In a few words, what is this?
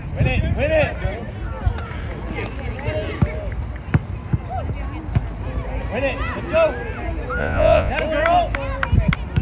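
voices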